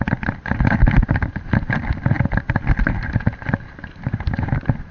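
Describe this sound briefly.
Mountain bike clattering and its tyres crunching over loose river stones and gravel.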